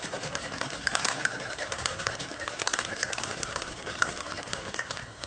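Large bottle of acrylic carbon black paint being shaken by hand: a quick run of soft clicks and knocks that stops about five seconds in.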